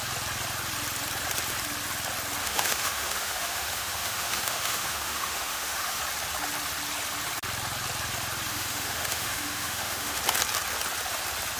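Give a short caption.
Steady rush of running, swirling water.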